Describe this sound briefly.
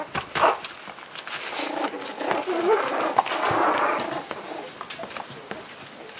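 Month-old puppies whining and yipping as they play-wrestle.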